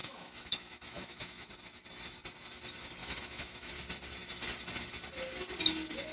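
Glass jar thumper on a moonshine still bubbling as steam is driven through the copper pipe into the water: a steady fizzing hiss full of tiny pops, with a few short low gurgles near the end.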